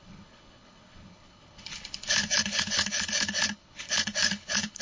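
Airsoft AKS-74U electric rifle firing two bursts of rapid shots, about seven a second. The shooting starts about two seconds in, with a short break a little before four seconds.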